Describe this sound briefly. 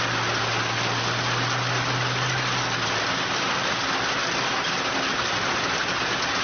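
Steady heavy rain pattering down.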